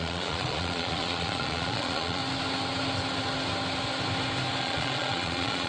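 Electric mixer grinder running at full speed, grinding boiled jackfruit seeds with sugar: a loud, steady motor whine that starts abruptly and dies down near the end.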